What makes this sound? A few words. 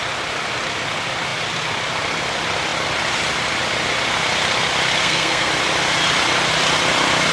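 ambient noise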